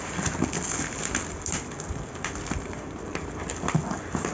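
Bubble-wrapped parcel being handled and unwrapped: plastic wrap crinkling, with scattered sharp crackles.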